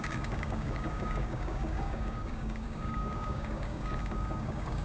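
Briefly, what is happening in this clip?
Cat tracked excavator's diesel engine running steadily as the machine travels.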